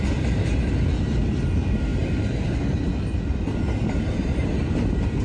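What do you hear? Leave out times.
Union Pacific double-stack intermodal well cars rolling past at close range: a steady rumble of steel wheels on the rails, with a faint high ringing tone held over it.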